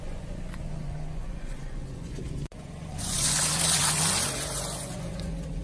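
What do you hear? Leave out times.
Car engine running at low revs close to the front tyre as the wheel rolls slowly over and crushes small objects, breaking off abruptly a few times where clips are cut together.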